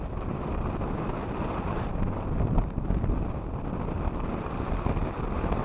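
Strong, gusty wind buffeting the microphone of a camera mounted on a hang glider in flight: a loud, unsteady low rumble of airflow, with one brief louder bump about three seconds in.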